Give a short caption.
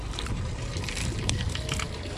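Wind buffeting the microphone.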